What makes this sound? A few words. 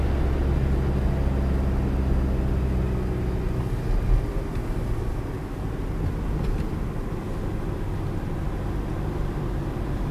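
car interior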